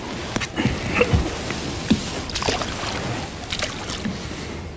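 Water splashing and sloshing against the side of a boat as a largemouth bass is let back into the water, with irregular small splashes and drips.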